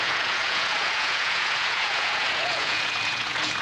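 Studio audience laughing and applauding, easing off near the end.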